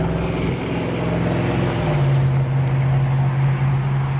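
A motor vehicle passing close by on the street, its engine a loud steady hum that drops slightly in pitch about two seconds in.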